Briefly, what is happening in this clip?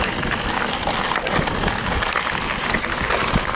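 Mountain bike rolling over a rocky, loose-gravel trail: tyres crunching over stones and the bike rattling with many small knocks.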